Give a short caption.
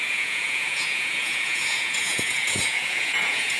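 Handheld angle grinder with its disc grinding into a steel bar, giving a steady high whine and a hiss of metal being cut away, with a few heavier surges as the disc is pressed harder.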